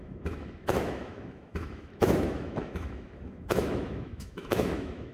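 Aerial fireworks bursting overhead: a series of loud sharp bangs about a second apart, with smaller pops in between, each bang trailing off in a fading tail of sound.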